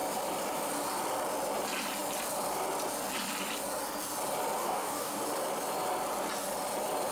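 Braun immersion blender running steadily, its blade blending a thick mix of black sapote pulp, sugar and orange juice.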